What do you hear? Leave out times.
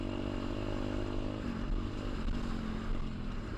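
Pit bike engine heard close up while riding, revving up and down with the throttle, its pitch rising and falling again and again.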